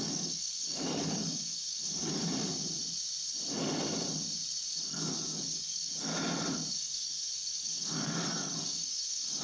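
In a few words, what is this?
breathing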